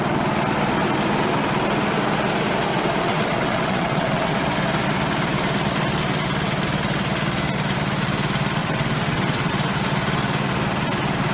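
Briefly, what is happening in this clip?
Small engines on grain augers running steadily as they load sunflower seed, a constant engine hum under a steady hiss.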